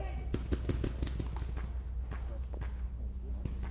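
Paintball markers firing: a quick string of sharp shots, several a second, starting about half a second in, then scattered single shots, over a steady low rumble.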